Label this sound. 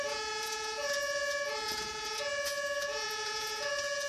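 fire engine siren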